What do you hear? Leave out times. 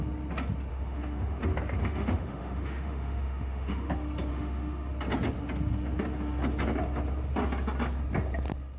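Tracked excavator's diesel engine running under load with a whine that comes and goes as the hydraulics work the arm and bucket. Short knocks and thuds of soil and the bucket tipping into a site dumper's skip and digging.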